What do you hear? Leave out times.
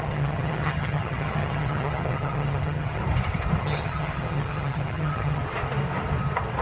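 Tracked demolition excavator's diesel engine running under load, with crunching and knocks of concrete and debris breaking off and falling as the grapple tears at the building. A high beeping, like a back-up alarm, comes and goes in the background.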